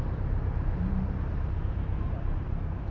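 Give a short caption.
Steady city street traffic: a low rumble of vehicles running past.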